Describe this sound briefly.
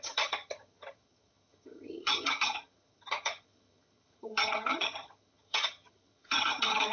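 Ceramic saucers and teacups clinking and scraping against each other as they are handled and restacked on a cupboard shelf: a series of sharp clinks, some with a short ring.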